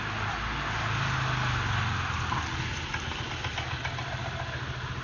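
Wet-weather street ambience: a steady hiss of rain and traffic on wet roads over a low hum of engines, swelling around a second in as a vehicle passes.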